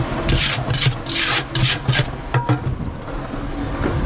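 Steel brick trowel scraping through freshly mixed sand-and-cement mortar in a turning cement mixer drum, about five rough strokes in quick succession followed by a sharp click, as the trowel tests whether the mortar has reached the right consistency. The mixer's low running rumble continues underneath.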